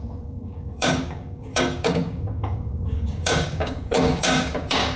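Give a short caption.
Sharp metallic clicks and clinks, about a dozen scattered irregularly.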